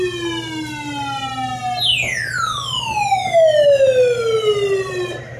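Two long whistle-like tones, each sliding steadily down in pitch: the first fades out near the middle, and the second starts high about two seconds in and falls for about three seconds before stopping.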